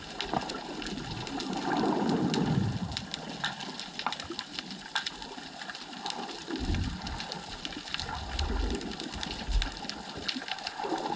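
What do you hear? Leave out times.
Underwater ambience.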